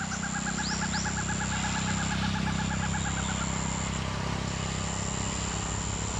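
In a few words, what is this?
birds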